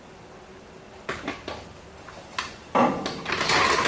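Hand-operated sheet metal brake being set up on a galvanised sheet: a few sharp metal clicks, then from about three seconds in, louder clanking and rattling of the clamp and sheet metal.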